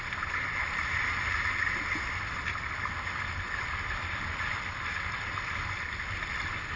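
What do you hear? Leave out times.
Steady hiss of water rushing past the hull and foils of a Stunt S9 foiling catamaran sailing in light wind, with low wind buffeting on the boat-mounted microphone.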